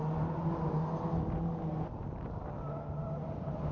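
Engines of several banger racing cars running as they race round the track, a steady drone that eases a little about halfway through.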